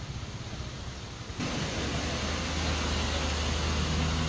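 Steady rushing noise of floodwater flowing over the ground. About one and a half seconds in it changes abruptly to a louder noise with a deep steady rumble beneath it.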